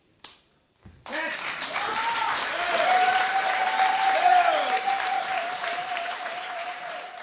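Audience applause and cheering breaking out about half a second in, after a short silence and a single click, with whoops rising and falling over the clapping and one long held shout. The applause dies down near the end.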